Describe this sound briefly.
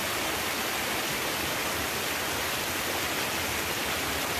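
Waterfall cascading down rock ledges: a steady, even rushing of falling water.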